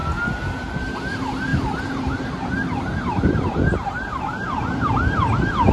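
Emergency vehicle siren: it winds up in pitch and holds, then switches to a fast yelp of rising-and-falling sweeps, about three a second, and cuts off near the end. Wind rumbles on the microphone underneath.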